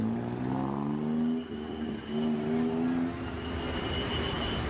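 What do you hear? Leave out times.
A motor vehicle engine revving in street traffic.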